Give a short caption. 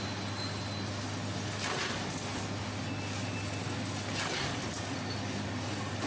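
High-speed wire straightening and cutting machine running: a steady low hum from its three-phase main motor under the constant noise of the wire being straightened.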